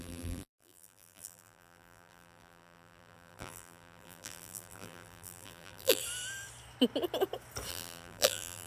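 Low rumbling noise that cuts off abruptly, then a dog giving short, sharp yips. They come in a quick run of several and then single ones as it leaps at a ball hung on a line.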